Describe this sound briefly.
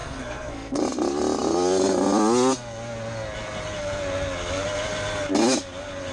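Dirt bike engine running under way on a trail.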